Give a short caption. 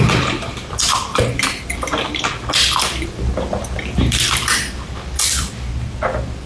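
Close-miked wet mouth sounds of eating soft bread coated in meat floss, with irregular crackles and clicks as it is torn and bitten.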